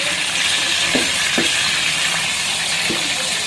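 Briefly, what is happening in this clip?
Oyster meat sizzling as it fries in coconut oil, the sizzle slowly dying down.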